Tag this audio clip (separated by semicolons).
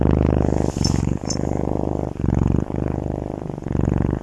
purr; pet; purring; cat